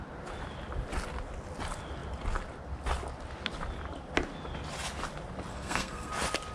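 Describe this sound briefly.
Footsteps walking through dry fallen leaves and grass on a woodland trail.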